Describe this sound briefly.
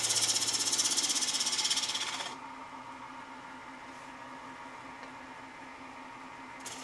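A wood lathe runs with a steady hum while a gouge cuts a spinning wet-wood bowl blank, in repeated bursts of cutting noise as shavings come off.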